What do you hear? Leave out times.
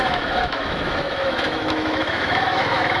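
Yamaha Factor 150 motorcycle's single-cylinder engine running steadily as the bike is ridden.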